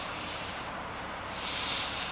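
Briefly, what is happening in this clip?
Small industrial steam locomotives working slowly past in a coupled line.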